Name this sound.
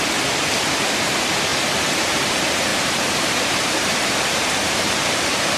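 waterfall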